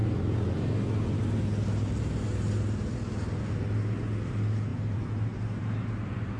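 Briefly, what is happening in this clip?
Steady street traffic noise with a motor vehicle engine running close by, a low rumble and hum.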